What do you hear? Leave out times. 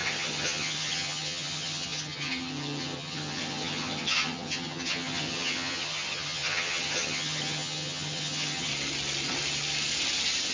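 Loose soil scraping and crunching as a plastic toy bulldozer is pushed through it by hand, with small clicks and knocks of plastic on plastic blocks.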